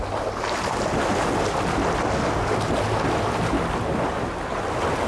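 Steady rushing noise with a faint crackle, rising slightly about half a second in and easing off near the end.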